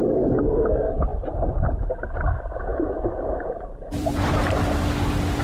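Muffled underwater noise from a camera held below the surface while a boat hull is scrubbed clean of algae. About three and a half seconds in it changes to a boat's engine running with a steady low hum.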